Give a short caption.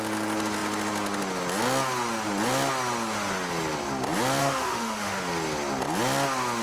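ATV (four-wheeler) engine revving up and down over and over.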